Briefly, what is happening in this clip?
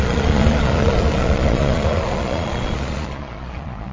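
Hyster LPG forklift engine running, its pitch rising and falling several times as it is revved.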